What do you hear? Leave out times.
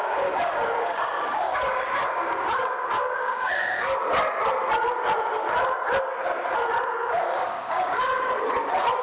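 A pack of dogs barking without a break, many barks overlapping at once in a loud, dense din.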